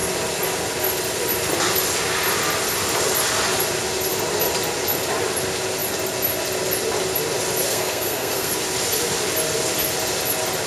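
Milking machines running in a dairy parlour: a steady mechanical hum with faint, regular ticking, about two a second, typical of the pulsators working the teat cups.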